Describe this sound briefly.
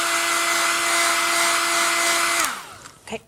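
Handheld hair dryer blowing on a wet watercolour layer to dry it: a steady rush of air with a steady hum.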